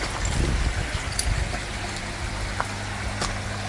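Water trickling and splashing through koi pond filters and bakki showers, with a steady low hum underneath.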